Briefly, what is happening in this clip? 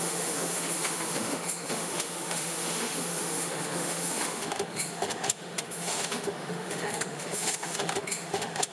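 Automatic pipe processing machine running: a steady hum from its drive with frequent irregular clicks and metallic clanks from the tooling as pipes are worked.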